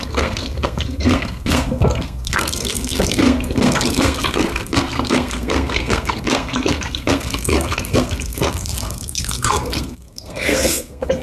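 Close-miked wet eating sounds: chewing and smacking in a dense, irregular run of small clicks, with a short pause about nine and a half seconds in.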